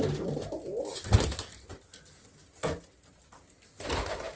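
Broad-tailed tumbler pigeons in a small wooden loft: faint cooing and wing flapping, with short knocks about a second in, near three seconds and near the end.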